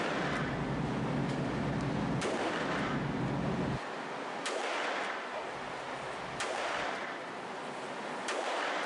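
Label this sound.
revolver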